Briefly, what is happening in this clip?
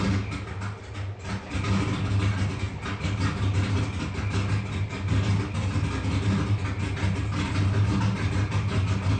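Supercharged LS1 V8 with aftermarket heads and cam and a ProCharger D1SC blower, running steadily at idle after a cold start.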